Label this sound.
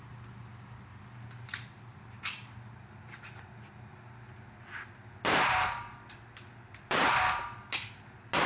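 pistol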